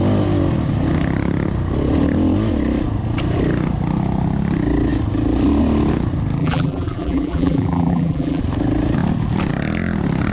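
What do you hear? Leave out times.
Enduro dirt bike engine under the rider, revving up and down continuously with the throttle over fast trail, with scattered knocks and rattles from the bike over rough ground.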